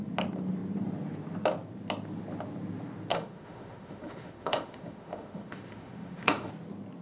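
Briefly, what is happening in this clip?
Irregular sharp clicks and taps of a screwdriver and fingers on the plastic earcup of a Bluetooth headphone as the small screws holding its circuit board are worked out.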